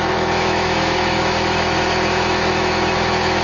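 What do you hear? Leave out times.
CNC 3020 router's 800 W spindle running at about 20,000 rpm while a four-flute end mill faces a 1-inch round of 6061 aluminum: a steady whine of several tones over the hiss of the cut.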